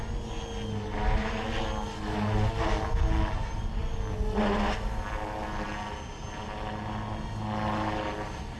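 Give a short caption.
MSH Mini Protos electric RC helicopter in flight: a steady motor-and-rotor whine that rises and falls in pitch and loudness, over and over, as it manoeuvres overhead.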